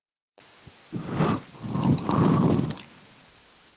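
A recording's microphone audio cutting in from dead silence about half a second in, bringing a faint steady hiss, followed by about two seconds of muffled knocks and rustles close to the microphone while the sound problem is being sorted out.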